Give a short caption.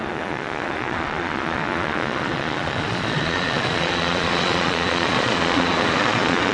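Electric trains running on the track: first a commuter train rolling through.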